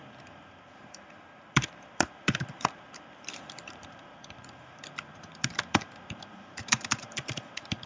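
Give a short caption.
Typing on a computer keyboard: sharp keystrokes in short, irregular bursts with pauses between them.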